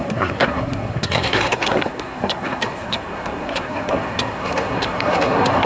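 Honda Elite scooter's small engine running at low speed, a steady low hum with scattered light clicks and ticks over it.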